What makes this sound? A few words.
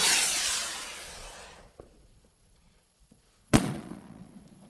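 firework rocket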